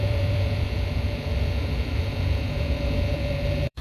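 A steady low electrical hum with a faint steady whine above it, cutting off abruptly just before the end.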